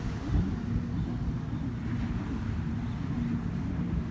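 A distant watercraft engine drones steadily, its pitch wavering slightly, over wind buffeting the microphone and surf washing on the beach.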